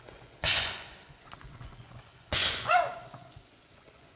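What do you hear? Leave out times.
Aerial fireworks going off.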